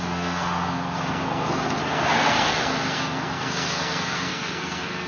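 A car driving past, loudest about two and a half seconds in and then fading, over a steady low mechanical hum.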